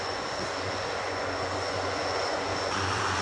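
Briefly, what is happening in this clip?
Four turboprop engines of a USAF HC-130J running as it taxis: a steady low propeller drone under a high, even turbine whine.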